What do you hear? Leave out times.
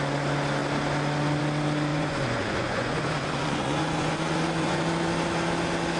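Motorcycle engine running at a steady pitch while riding, over a constant rush of wind and road noise.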